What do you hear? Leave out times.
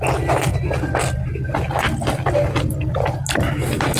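Close-miked ASMR eating of rice and spicy pork ribs by hand: chewing, biting and wet mouth smacks coming as many irregular sharp clicks, over a steady low hum.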